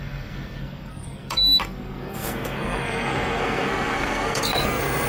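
Omi induction cooker beeping as its touch buttons are pressed, a double beep about one and a half seconds in and another near the end, while its cooling fan starts up and runs with a steady rushing sound that grows louder over the first few seconds.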